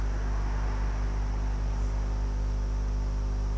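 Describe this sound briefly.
Steady low electrical mains hum with a faint, steady high-pitched whine above it.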